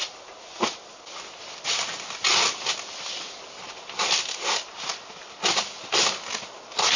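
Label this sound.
crunching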